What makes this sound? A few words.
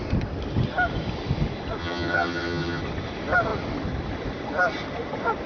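goose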